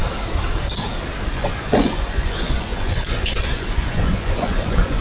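Tiny plastic diamond-painting drills and their packaging handled by hand: scattered light clicks and rustles, with a quick cluster of clicks a little past halfway.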